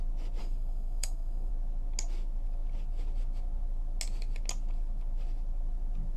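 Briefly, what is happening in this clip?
Computer keyboard and mouse clicks, about eight sharp, irregularly spaced taps, over a steady low hum.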